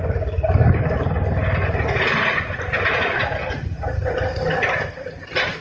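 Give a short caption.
Hydraulic vibro ripper on an excavator, its single shank vibrating into rock: a dense, rapid buzzing rattle over the excavator's engine.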